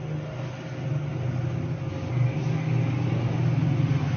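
A steady low mechanical hum with a thin steady whine above it.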